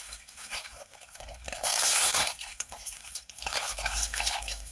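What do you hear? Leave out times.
Small plastic bags of diamond-painting drills crinkling and rustling as they are handled, in several short bursts.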